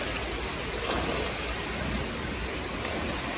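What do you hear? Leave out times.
Water from splash-pad fountains pouring and spraying into a shallow pool: a steady rushing and splattering.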